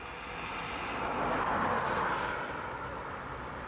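A vehicle passing by: a rushing noise that swells to a peak about halfway through and then fades away.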